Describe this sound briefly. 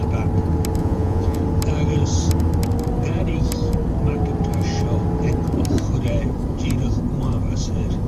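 Car engine and tyre noise heard from inside the cabin on a rough single-track road: a steady low rumble with the engine note dropping and rising again as the car drives on.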